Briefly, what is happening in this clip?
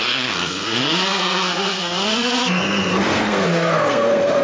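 World Rally Cars with 1.6-litre turbocharged four-cylinder engines passing one after another, engines revving hard and falling back through gear changes. A high whine rides over some of the passes.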